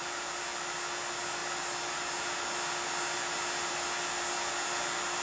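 Refrigeration vacuum pump running steadily with a constant hum and hiss, evacuating an HVAC system.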